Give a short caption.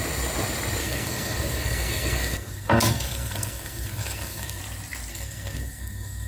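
Food sizzling in a hot pan, with a few light taps as it is stirred.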